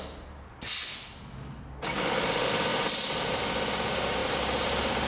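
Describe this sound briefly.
Robotic carpet-tufting machine with a pneumatic tufting head running, a rapid, dense mechanical chatter as the head punches yarn pile into the backing cloth.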